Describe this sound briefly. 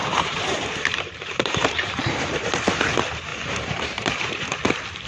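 Crisp frilly mustard green leaves snapped off their stalks by hand, a scatter of sharp snaps over a rustling of leaves.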